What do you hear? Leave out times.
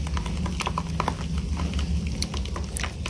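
Blended pomegranate pulp being pressed and stirred by hand in a wire-mesh strainer.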